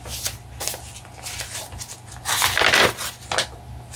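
Paper rustling as the pages of a handmade paper junk journal are handled and turned, faint at first, with one louder rustle of about half a second roughly two and a half seconds in and a short one just after.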